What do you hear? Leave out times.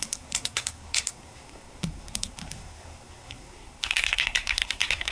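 Fast, continuous typing on a PE-foam-modded, O-ring-mounted aluminum KBDfans mechanical keyboard.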